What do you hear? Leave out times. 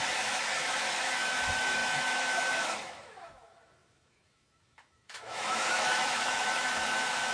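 Hair dryer running with a steady whine over the rush of air.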